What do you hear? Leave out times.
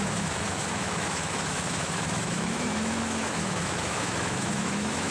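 Heavy rain falling steadily, with a low engine hum from slow-moving vehicles that rises and falls several times.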